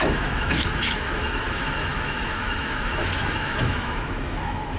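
Socket wrench being worked on a bolt of an aluminium busbar clamp connector: a few scattered clicks and light knocks from the wrench and metalwork while the bolt is tightened hard, over a steady background hiss.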